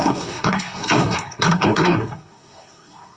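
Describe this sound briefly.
Wooden spatula stirring and scraping a thick crushed-grape and jaggery mixture in a nonstick frying pan, in short strokes with pauses.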